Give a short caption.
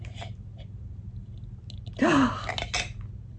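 Scattered clicks and crinkling from a Funko Soda can and its plastic-wrapped figure being handled.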